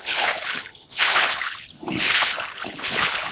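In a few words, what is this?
broom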